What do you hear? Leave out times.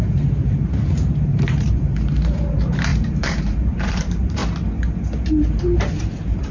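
Plastic takeaway food containers, a plastic fork and ceramic plates being handled on a table: scattered clicks, taps and clinks over a steady low hum.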